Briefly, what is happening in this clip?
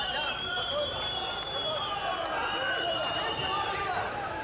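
Crowd of spectators shouting and calling out to the fighters.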